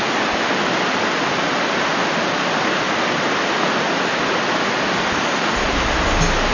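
Shallow mountain stream running over a pebbly bed: a steady rushing of water.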